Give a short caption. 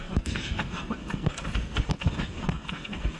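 A football being struck and touched by a player's feet as he sets off dribbling.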